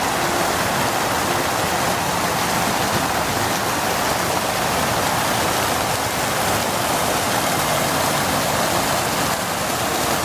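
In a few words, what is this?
fountain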